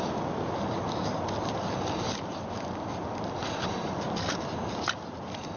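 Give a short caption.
A hand-made 1095 high-carbon steel trade knife shaving curls off a split stick to make a feather stick: a run of quick, irregular scraping strokes with small sharp clicks. A steady low rushing noise runs underneath.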